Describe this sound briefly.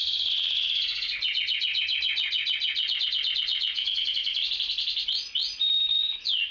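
Domestic canary singing: long rolling trills and runs of fast repeated high notes.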